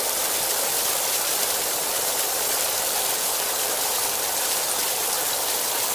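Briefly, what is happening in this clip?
Heavy rain pouring steadily, a dense even hiss of water.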